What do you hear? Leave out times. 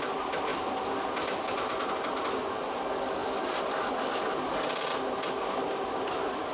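Trieste–Opicina tram rolling down the track with a steady running noise.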